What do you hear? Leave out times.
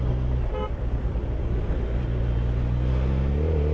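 Suzuki Hayabusa's inline-four engine under way, its pitch rising under throttle and dropping back several times, over steady wind rush.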